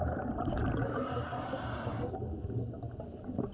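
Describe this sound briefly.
Scuba diver breathing through a regulator underwater: a short hiss on each inhale.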